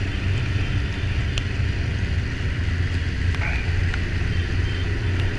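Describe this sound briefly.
Motorcycle engine running with a steady low rumble.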